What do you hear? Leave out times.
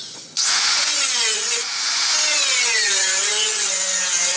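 Corded handheld grinder with a cutting disc cutting the sheet metal of a Nissan 240SX's front fender, its whine wavering as the disc bites. It runs in bursts.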